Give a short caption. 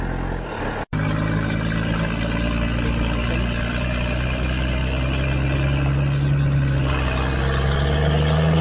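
Heavy diesel engine sound, idling and revving up in pitch, in spliced segments that cut in and out abruptly.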